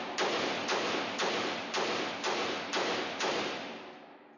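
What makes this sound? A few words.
gunshot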